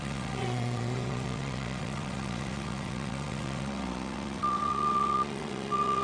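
Bobcat L28 small articulated loader's engine running steadily while moving dirt, its pitch shifting as it takes and eases load. About four seconds in its backup alarm sounds two steady beeps as the machine reverses.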